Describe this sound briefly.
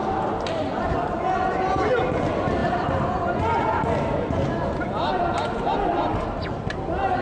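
Voices in a large sports hall, with scattered thuds from the action on the taekwondo mats.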